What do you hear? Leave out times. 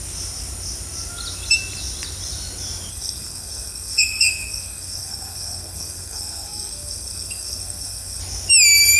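Background of insects droning steadily at a high pitch.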